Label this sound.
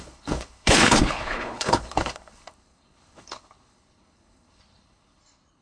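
gunshot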